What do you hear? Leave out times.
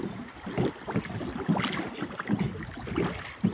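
Fast river water rushing and splashing around a small paddled canoe as it runs down rapids, in uneven surges, with wind buffeting the microphone.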